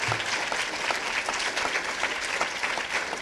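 Audience applauding: many hands clapping at a steady level, easing off slightly near the end.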